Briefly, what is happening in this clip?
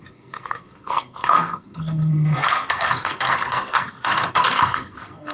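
Light plastic clicks and knocks as a toy train engine and its wagon are handled and set onto plastic track.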